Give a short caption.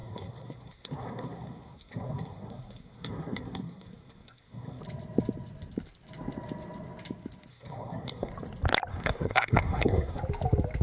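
Water sloshing and gurgling around a camera in the sea during a spearfishing dive.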